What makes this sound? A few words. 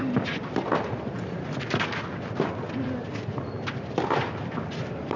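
tennis ball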